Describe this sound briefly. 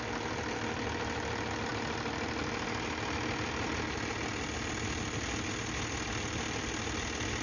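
A 5.9 L Cummins 12-valve inline-six turbodiesel in a 1990 Dodge Ram W250, fitted with a VE injection pump, idling steadily.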